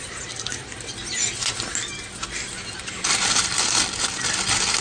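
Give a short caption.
Handling noises of small wiring work: scattered light clicks and taps of pliers and wire.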